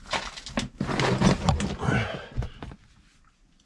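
A caver scrambling over rough lava rock: scuffs and knocks of boots and hands on rock, mixed with short strained vocal sounds, for about three seconds before it stops.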